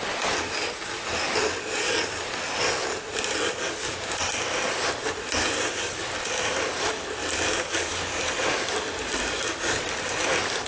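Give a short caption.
Old hand brace turning a 1-inch auger bit through a wood block: a continuous crackling, shaving sound of the bit cutting and lifting curled chips.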